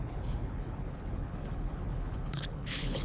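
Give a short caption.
A car's engine idling and creeping slowly forward, heard from inside the cabin as a steady low rumble with scattered clicks and knocks.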